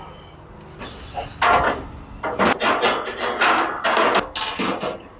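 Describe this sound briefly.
Paper towel rubbing canola oil over gas grill grates.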